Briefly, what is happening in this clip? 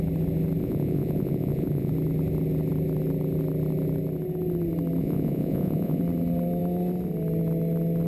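Sport motorcycle engine running at highway speed under heavy wind rush on a helmet-mounted camera, the engine note changing pitch a few times with short dips in level.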